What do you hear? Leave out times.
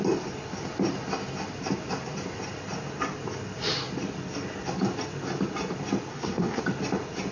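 Irregular small clicks and scrapes of a hand screwdriver driving screws through a circuit card into the heat sinks of a xenon bulb assembly, with a few sharper knocks among them.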